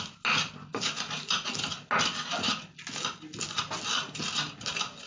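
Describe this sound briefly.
An ulekan pestle grinding chopped fresh red chillies and salt against a cobek mortar: quick, repeated rough scraping strokes with a sharp knock of pestle on mortar every now and then.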